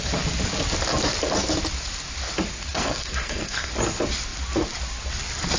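A young Asian elephant shuffling on damp earth while swinging a tire in her trunk: irregular light clicks, scuffs and crackling, a few a second.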